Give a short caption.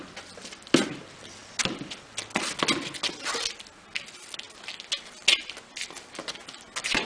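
A basketball bouncing on a concrete driveway.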